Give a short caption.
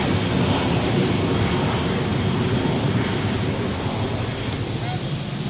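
A faint steady outdoor background.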